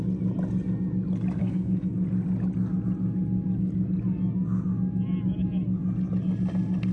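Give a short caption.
Many short, arched bird calls over a steady motor hum.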